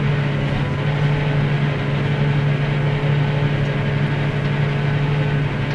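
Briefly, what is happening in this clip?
Tractor engine running at a steady speed under load while pulling a subsoiler, heard from inside the cab: a constant low hum with a faint steady tone above it.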